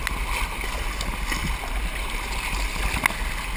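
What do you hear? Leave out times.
Double-bladed paddle strokes driving an inflatable kayak through river water, over a steady wash of moving water. A handful of sharp knocks cut through.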